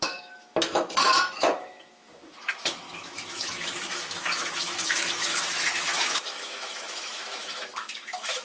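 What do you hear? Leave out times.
Kitchen tap running into a stainless steel sink, filling it to soak vegetables.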